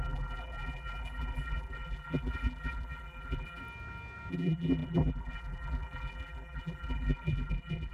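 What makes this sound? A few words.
train horn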